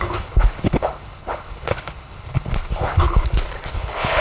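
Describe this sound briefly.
Handling noise of a clip-on lavalier microphone being picked up and moved: faint rubbing and rustling, with a few sharp knocks.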